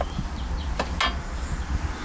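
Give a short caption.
Socket ratchet clicking in quick runs, driving in the bolts that hold a lawn mower's recoil starter cover.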